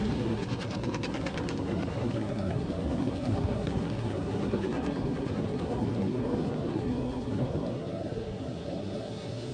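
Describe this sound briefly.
Automatic car wash machinery working over the car, heard from inside the cabin.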